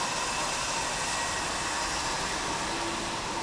construction noise inside the dom cathedrale in the morning time
soundmap nrw - social ambiences and topographic field recordings